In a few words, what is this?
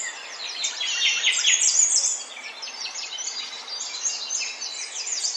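bird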